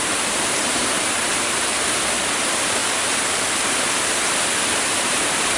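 Heavy rain pouring down in a steady, even hiss with no let-up.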